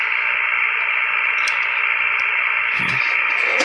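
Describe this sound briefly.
Steady static hiss from a Yaesu FT-ONE shortwave transceiver's speaker, tuned to 18.142 MHz in the 17-metre band with no station coming through: the band is in poor shape.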